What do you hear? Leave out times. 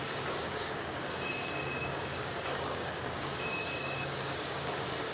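HY400 high-speed center-split resaw running, splitting kiln-dried pine boards, with steady machine din and conveyor clatter.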